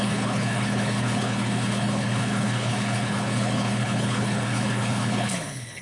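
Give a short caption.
Over-the-range microwave oven running with a steady low hum, heating a frozen steak.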